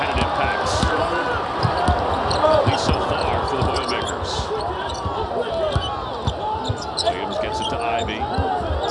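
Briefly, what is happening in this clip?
Basketball being dribbled on a hardwood court during live play: many sharp ball bounces, with players' and coaches' voices calling out on court.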